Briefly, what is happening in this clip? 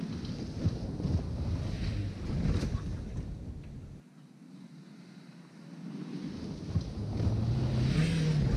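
Toyota RAV4 engine running while driven off-road, with a run of knocks over rough ground.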